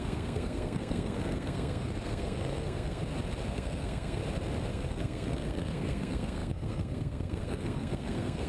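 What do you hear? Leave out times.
Steady, loud rush of wind over a hang glider's wing-mounted camera microphone, driven by the airflow of the glider in flight.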